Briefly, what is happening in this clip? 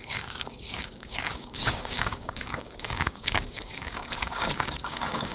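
Small dog chewing and crunching chopped vegetables such as broccoli from a bowl, with irregular sharp crunches and clicks of its teeth.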